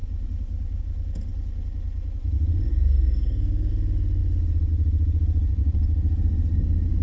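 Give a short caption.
Honda NC750X's parallel-twin engine, a steady low rumble at low revs that grows louder.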